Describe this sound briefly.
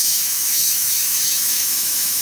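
Gravity-feed airbrush hissing steadily as compressed air sprays paint from its nozzle.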